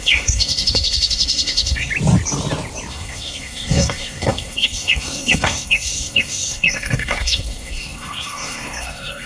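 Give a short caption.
Birds chirping and trilling, with several fast rattling trills and a short run of whistled notes, over scattered sharp clicks.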